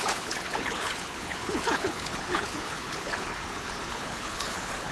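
Steady rushing of a shallow river flowing over a stony bed.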